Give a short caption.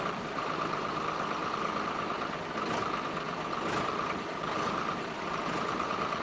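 Small electric motor of a miniature homemade tractor running steadily with a high whirring whine.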